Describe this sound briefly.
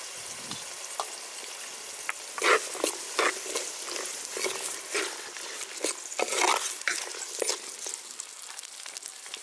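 Food sizzling and crackling in hot oil in a pan, stirred, with short sharp scrapes and clicks of the stirring throughout.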